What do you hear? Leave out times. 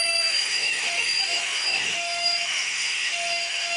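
Stick vacuum cleaner running steadily over a carpet: a high motor whine over airflow hiss.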